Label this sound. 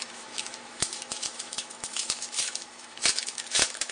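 card pack wrapper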